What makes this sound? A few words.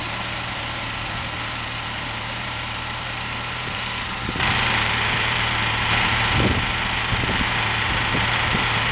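car engine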